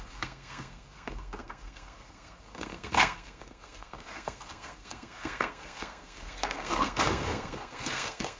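Backpack zipper being drawn along and fabric rustling as the bag is handled, in short intermittent scrapes. There is one sharp, louder sound a little over a third of the way in, and a busier run of scrapes in the last third.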